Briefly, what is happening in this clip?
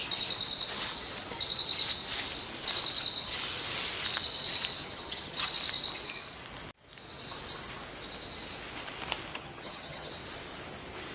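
Insects keeping up a steady high-pitched drone.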